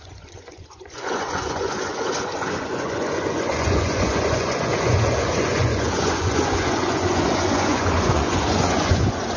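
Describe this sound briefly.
Water gushing steadily out of the open end of a steel pipeline onto bare earth.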